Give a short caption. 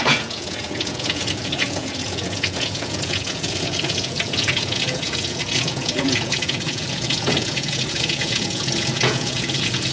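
A steady rush of water runs throughout.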